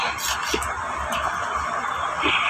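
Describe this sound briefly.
Metal spoons clinking and scraping on ceramic dishes.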